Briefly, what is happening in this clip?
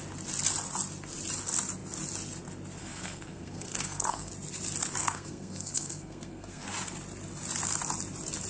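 Dry-roasted lotus seeds (phool makhana) being crushed by hand, giving repeated crisp crunching and crackling bursts over a low steady hum.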